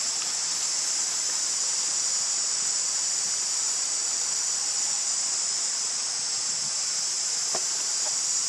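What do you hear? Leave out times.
A steady, high-pitched insect chorus that does not let up, with a few faint short chirps and ticks over it.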